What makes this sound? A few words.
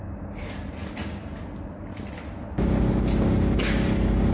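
lathe motor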